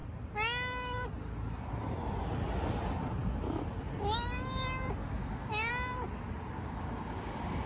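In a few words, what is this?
cat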